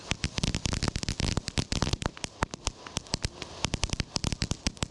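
Consumer ground fountain fireworks spraying sparks, with a hissing rush and a dense, rapid stream of crackling pops.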